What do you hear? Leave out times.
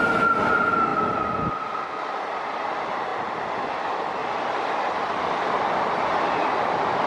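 An Indian Railways WAP-1 electric locomotive gives a short horn blast.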